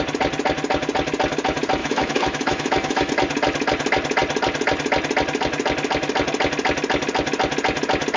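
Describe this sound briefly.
Single-cylinder Lister CS diesel stationary engine running steadily, with a fast, even beat of its firing and valve gear.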